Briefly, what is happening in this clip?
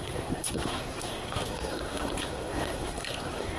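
Close-miked eating: a person chewing mouthfuls of rice and chicken curry eaten by hand, with many short mouth clicks and smacks.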